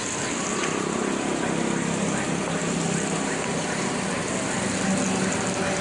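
Egg omelette sizzling in hot oil on a flat iron tawa, a steady frying hiss, with a low steady hum underneath.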